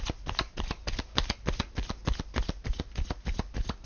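Tarot cards being shuffled by hand: a quick run of soft clicks and riffles, several a second, as the cards slide and tap against each other.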